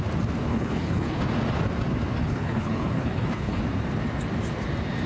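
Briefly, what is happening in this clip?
Shinkansen bullet train running at speed, heard from inside the passenger cabin: a steady, mostly low running noise.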